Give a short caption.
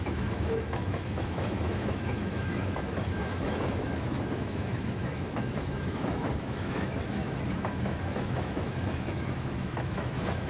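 A freight train of covered hopper cars rolling past, its wheels clicking again and again over the rail joints above a continuous rumble.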